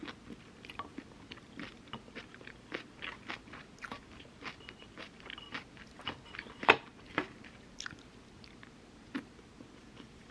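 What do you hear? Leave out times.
Light clicks and scrapes of a wooden spoon in a ceramic bowl of kimchi fried rice, with chewing.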